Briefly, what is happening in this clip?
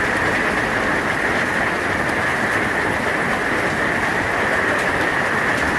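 Steady rain falling on an aluminum patio cover, heard from beneath it as a continuous, even hiss.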